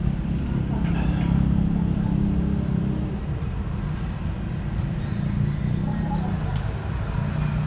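Passing road traffic: vehicle engines humming by, swelling twice, with a steady high insect trill behind.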